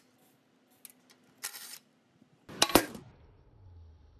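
Short metallic clinks and scrapes of parts and hand tools, with a louder clatter just under three seconds in.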